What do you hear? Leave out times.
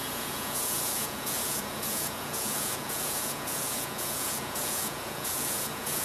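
Airbrush spraying paint.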